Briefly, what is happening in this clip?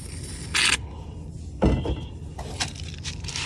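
Blocks of gym chalk being crushed and crumbled. Sharp cracks and snaps come scattered throughout.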